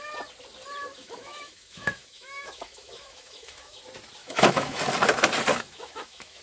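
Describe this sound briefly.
Machete work on bamboo.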